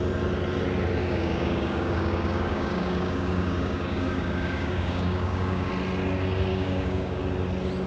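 A steady low hum made of several held tones, swelling and easing slightly, with no clear start or stop.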